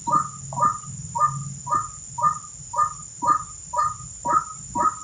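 White-breasted waterhen calling: one short call repeated evenly about twice a second, with a steady high-pitched whine behind it.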